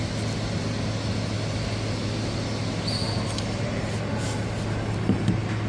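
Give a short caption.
Steady low background hum.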